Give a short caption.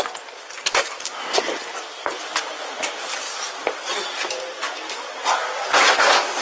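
Footsteps on porch steps and rustling gear, picked up by an officer's body-worn camera microphone, with scattered knocks and thumps.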